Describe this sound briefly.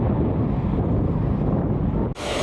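Wind buffeting the microphone over a low rumble.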